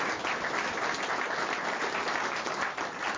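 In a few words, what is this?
applause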